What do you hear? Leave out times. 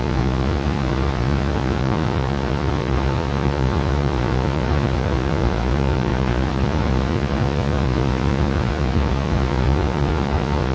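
Steady whooshing fan noise with a constant low hum underneath, unchanging throughout.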